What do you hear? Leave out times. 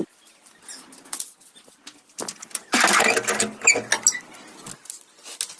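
Handling sounds of laundry and plastic clothes pegs: scattered clicks and light rustling.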